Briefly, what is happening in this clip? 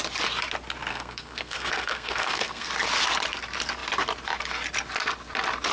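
Cardboard toy packaging being handled and pulled apart by hand, crinkling and rustling with many small irregular clicks.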